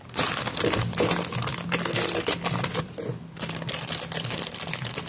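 Plastic crinkling and rustling as it is handled, with many sharp ticks among it. It starts about half a second in and pauses briefly about two thirds of the way through.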